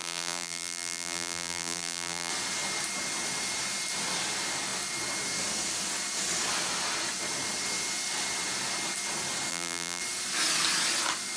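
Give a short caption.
Kerstar KV/10 commercial tub vacuum cleaner switched on with a click.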